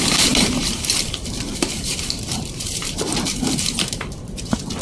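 Costume jewelry being handled and rummaged through: scattered small clicks and clinks of metal and beads knocking together, busier in the first second or so.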